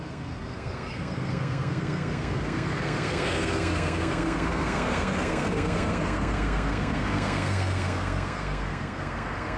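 Street traffic: vehicle engines and tyres running steadily, swelling as vehicles pass about four to six seconds in and again near eight seconds.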